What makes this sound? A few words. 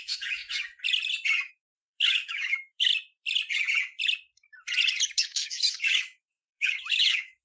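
budgerigar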